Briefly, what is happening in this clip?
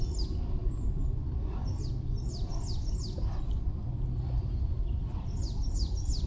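A small songbird calling in three short runs of about five quick, high notes, each note falling in pitch, over a steady low rush of outdoor noise.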